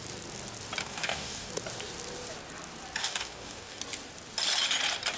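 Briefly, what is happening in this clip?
Sorghum hotteok frying on an oiled griddle, sizzling steadily, with scattered clinks from the stainless steel presses being lifted and set down.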